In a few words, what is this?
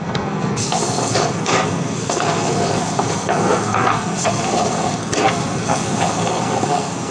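frying pan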